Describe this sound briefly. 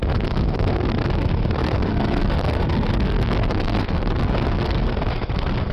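Loud, distorted rush of wind and road noise from a fast-moving vehicle, overloading the microphone, with no distinct engine note.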